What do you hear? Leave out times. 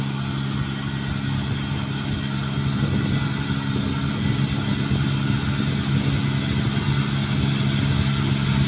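Riding rice transplanter's small engine running steadily, growing louder as the machine comes closer.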